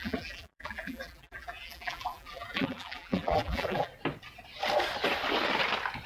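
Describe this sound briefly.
Water splashing and sloshing in irregular bursts.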